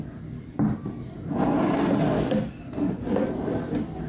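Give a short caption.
Glass casserole dish and its glass lid clinking together as they are handled.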